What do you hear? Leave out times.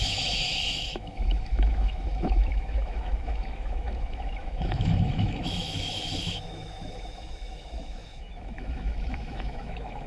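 Scuba diver breathing through a regulator underwater: a low bubbling rumble of exhaled bubbles.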